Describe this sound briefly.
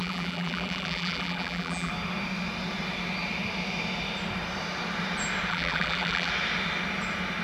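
Steady jet engine noise: a constant low hum with a high turbine whine, holding the same level throughout.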